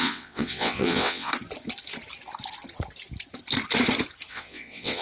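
Water splashing and sloshing in irregular bursts. Netted live fish are thrashing in shallow pond water while water is scooped with a metal pot and poured into a bucket.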